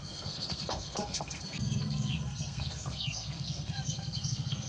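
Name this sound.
chicken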